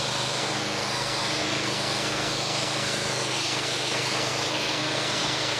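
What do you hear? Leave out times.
Pressure washer running, its motor and pump humming steadily under the loud hiss of the spray gun's water jet, rinsing foam off a car.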